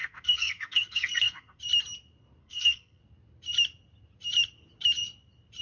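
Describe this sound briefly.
Grey francolin calling.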